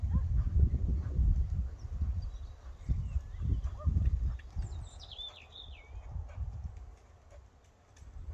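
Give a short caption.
Gusts of wind rumbling on the microphone.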